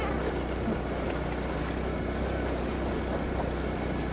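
Single-cylinder engine of a Honda automatic scooter running steadily while the scooter is ridden over a rough dirt track, with wind noise on the microphone.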